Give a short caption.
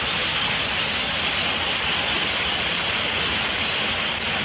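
A large flock of birds calling all at once.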